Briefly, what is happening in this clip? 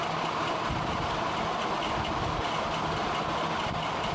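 Steady mechanical background noise with a low hum and faint regular ticking, and a couple of soft knocks.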